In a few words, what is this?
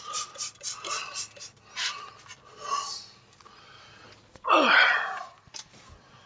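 scrubbing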